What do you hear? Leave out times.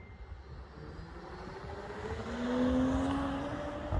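A run of short clips of sports cars accelerating hard past on a city street. Each engine revs up through a gear or two and fades as the car drives off, several times over, with street traffic noise between.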